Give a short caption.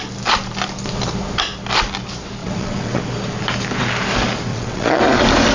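Steel Detroit-style pizza pans, a metal peel and a spatula clattering, knocking and scraping at irregular intervals over a steady low machine hum.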